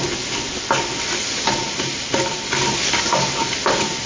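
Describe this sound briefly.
Flour frying and sizzling in hot fat in a stainless steel pot while a wooden spoon stirs it, scraping and knocking against the pot.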